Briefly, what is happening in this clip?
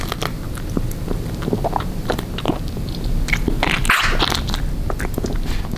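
Tabby cat chewing raw chicken neck, close up: irregular wet crunches and bites of bone and gristle. She chews lightly, as her teeth are weak.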